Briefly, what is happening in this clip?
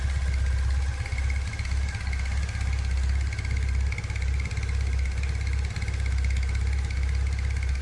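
2009 Triumph Bonneville SE's air-cooled parallel-twin engine idling steadily through its stock mufflers, just after starting.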